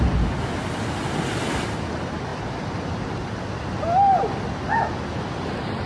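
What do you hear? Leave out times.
A cliff jumper hitting the river from about 13 metres up.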